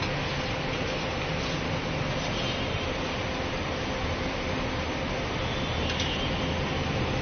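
Steady rushing background noise with a low hum and a faint steady tone, like ventilation or machinery room noise. It cuts out completely for a split second near the end.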